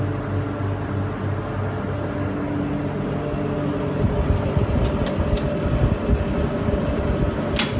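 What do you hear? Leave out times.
Steady hum of a ferry's below-deck machinery and ventilation, with several held tones. A few sharp clicks cut through it.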